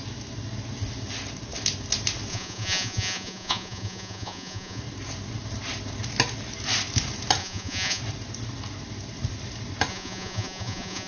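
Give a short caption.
Chapati frying in a hot pan with a light sizzle, a utensil now and then scraping and tapping against the pan.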